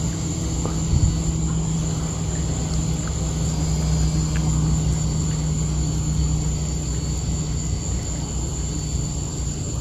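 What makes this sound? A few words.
cricket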